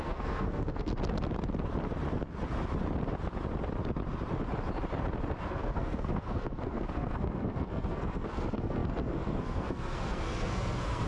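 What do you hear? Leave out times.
Wind buffeting the microphone on the move, over the steady rumble of a vehicle and road noise.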